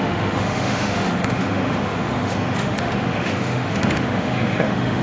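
Steady low motor hum, even throughout, with a few faint ticks and small high chirps over it.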